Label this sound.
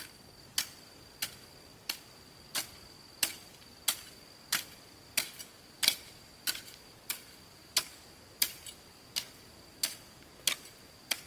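hoe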